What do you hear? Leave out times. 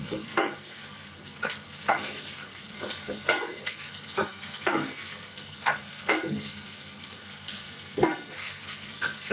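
A wooden spatula stirring and scraping macaroni as it fries in a sizzling frying pan.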